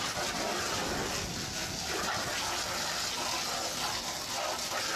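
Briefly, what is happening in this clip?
Water jets spraying and splashing over a steady din of fairground noise and distant voices.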